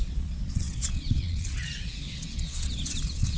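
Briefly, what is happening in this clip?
Dry leaf litter rustling and crackling as a hand sifts through it, with scattered small clicks and low handling knocks.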